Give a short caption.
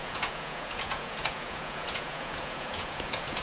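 Computer keyboard being typed on: irregular, separate key clicks over a steady background hiss.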